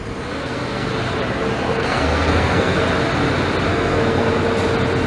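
Jet airliner engines running at idle as the aircraft taxis: a steady roar with a constant whine, growing a little louder about two seconds in.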